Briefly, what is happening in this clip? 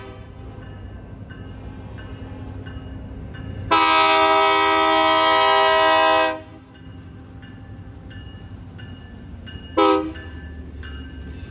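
Diesel locomotive horn sounding the grade-crossing signal.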